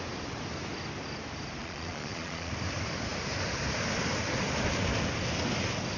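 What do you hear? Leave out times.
Sea waves breaking and washing over shoreline rocks, a steady rushing surf.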